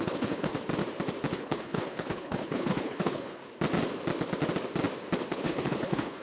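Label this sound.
fireworks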